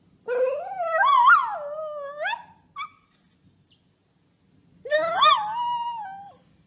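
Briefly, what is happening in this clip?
Dogs barking aggressively in bouts.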